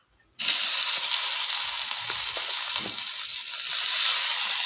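Spiced mushroom, potato, onion and tomato mixture tipped into hot oil in a kadai, starting to sizzle suddenly about half a second in and going on steadily. A spatula stirs it, with a few light knocks against the pan.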